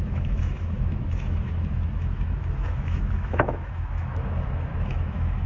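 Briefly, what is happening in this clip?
Steady low rumble of engine and traffic noise from the adjacent highway.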